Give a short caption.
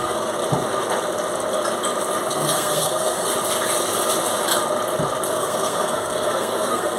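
Stovetop pressure cooker on a gas burner hissing steadily, its weighted valve rattling, the sign that it has come up to pressure. A few sharp clinks.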